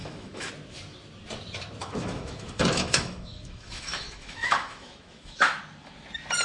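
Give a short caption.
A sheet-steel door being handled, with knocks and clatter and footsteps.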